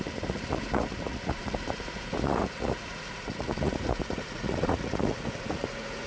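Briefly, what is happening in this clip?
Hybrid sonic/rotary drilling rig running with a steady mechanical hum, with irregular metallic knocks and clanks.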